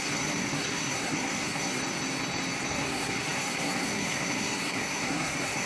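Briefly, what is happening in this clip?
TIG welding a socket onto a flange: a steady machine drone with a constant low hum under the faint hiss of the arc.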